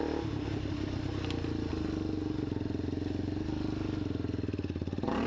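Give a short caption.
ATV engine idling steadily.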